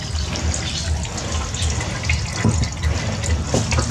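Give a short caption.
Hands squeezing water-soaked grated coconut in a plastic colander, wet squelching as coconut milk trickles and drips through into the pot below, with scattered sharp little clicks.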